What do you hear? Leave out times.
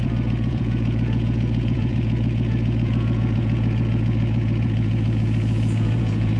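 Dodge Charger Scat Pack's 6.4-litre Hemi V8 idling steadily, a deep even exhaust note.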